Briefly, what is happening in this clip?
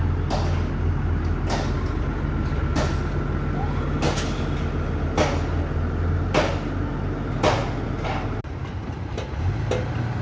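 Heavy diesel construction machinery, a tracked excavator and a wheel loader, running with a steady low engine drone, punctuated by many sharp metallic knocks and clanks.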